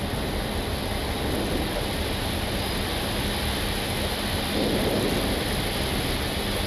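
Steady rushing of air heard in the cockpit of an Airbus A320-family airliner in flight, with a faint steady low hum beneath it.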